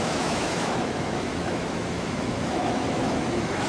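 Trumpf TC500R CNC punch press running: a loud, dense, steady mechanical noise, with a brighter hiss in the first second and again near the end.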